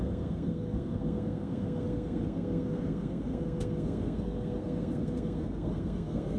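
Steady engine and airflow noise heard inside an airliner cabin on approach, with a thin steady hum running through it.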